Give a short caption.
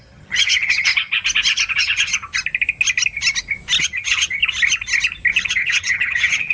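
Yellow-vented bulbuls (trucukan) calling in a dense, almost unbroken run of quick chattering notes with brief pauses: a bird-lure (pikat) recording meant to draw birds in.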